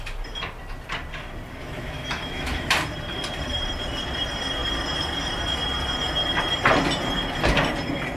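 Small electric locomotive running on narrow-gauge track, growing louder as it approaches. A steady high-pitched whine comes in about two and a half seconds in, over scattered sharp clicks and knocks from the wheels on the rails, the loudest about two and a half seconds in and more near the end.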